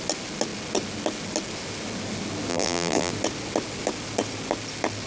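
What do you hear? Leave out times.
Ovecka #1 bushcraft knife chopping into a black locust twig.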